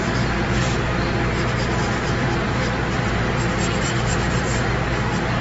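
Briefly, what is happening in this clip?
Wooden graphite pencil sketching on paper: light scratching strokes in irregular runs, over a steady low hum.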